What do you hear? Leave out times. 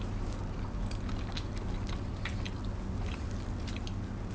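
Seafood eaten by hand: crab shells cracked and picked apart.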